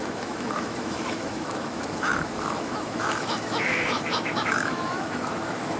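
Wetland birds calling: a scattering of short calls, most of them between about two and four and a half seconds in, over a steady background noise.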